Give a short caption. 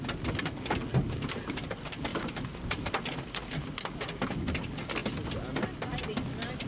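Golf-ball-sized hail pelting down: a dense, irregular clatter of sharp knocks over a steady rain-like hiss.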